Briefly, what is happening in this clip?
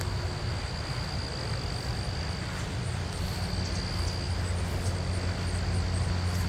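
Insects trilling in a steady high-pitched drone.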